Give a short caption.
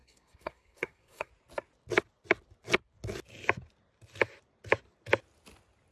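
Knife chopping an onion on a wooden cutting board.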